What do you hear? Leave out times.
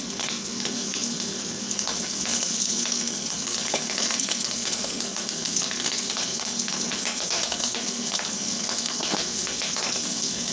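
Flour-dredged rabbit livers frying in hot oil in a nonstick skillet: a steady sizzle with frequent sharp pops and crackles, over a faint low hum.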